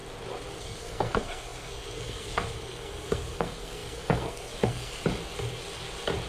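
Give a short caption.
Prawns stirred into a thick onion-tomato masala in a nonstick frying pan, with the spatula scraping and clicking against the pan over a steady sizzle.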